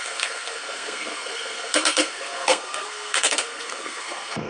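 Plastic caster wheels being pressed into the sockets in the base of a plastic air cooler: a handful of sharp clicks and knocks about two seconds in, the loudest a little later, and a quick cluster of clicks around three and a half seconds in.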